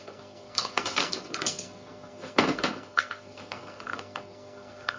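Plastic toy kitchen dishes and a plastic spoon clicking and clattering against each other in irregular light knocks.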